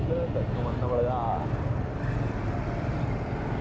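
Small single-cylinder engine of a TVS two-wheeler running steadily while riding, with road and wind noise. Faint voices come through around a second in.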